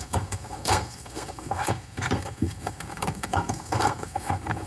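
Scattered light clicks and taps of a small ratchet with a 7 mm socket and a metal hose clamp being handled and fitted at the fuel tank's sender opening, the sharpest click about a second in.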